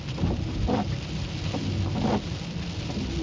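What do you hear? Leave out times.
Rain falling on a car's roof and windshield, heard from inside the car: a steady hiss with single drops ticking at uneven intervals, over a steady low rumble.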